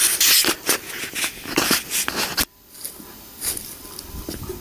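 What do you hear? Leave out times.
Traxxas Slash RC car heard up close.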